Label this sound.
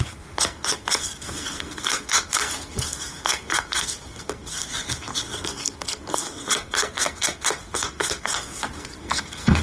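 ink pad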